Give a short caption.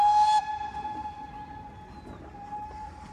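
Steam locomotive whistle blowing one long note.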